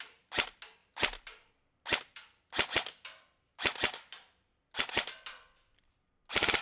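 Elite Force HK416 A5 ERG electric recoil airsoft rifle firing single shots, each a sharp click-crack, often two in quick succession. Near the end comes a short, rapid full-auto burst.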